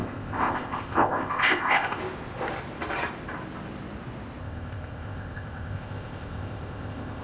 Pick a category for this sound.
Soundscapes > Urban